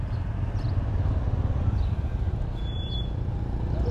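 Outdoor street-market background: a steady low rumble of passing traffic with faint distant voices, and one brief high beep about three seconds in.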